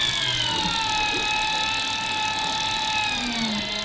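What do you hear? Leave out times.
Electric deep-drop fishing reel winding in line under the weight of a hooked fish.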